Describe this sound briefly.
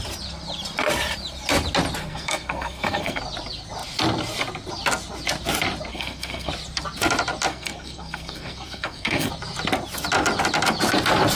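Birds chirping faintly.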